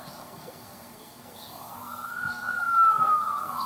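Emergency vehicle siren wailing: one long tone that rises in pitch about two seconds in, then slowly falls, loudest near the end.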